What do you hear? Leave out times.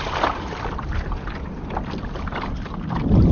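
Wind buffeting the microphone in gusts, over water splashing and lapping against the hull of a pedal-driven Hobie Lynx kayak under way.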